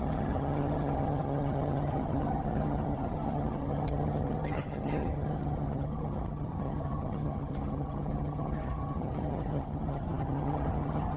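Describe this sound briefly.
Scania OmniDekka double-decker bus heard from inside the lower-deck cabin on the move: a steady, loud low engine and road rumble.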